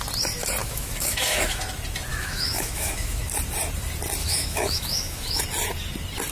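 Scattered light clicks and taps of hands gathering chopped coriander and handling a steel plate and bowl, with small birds chirping in short high calls in the background.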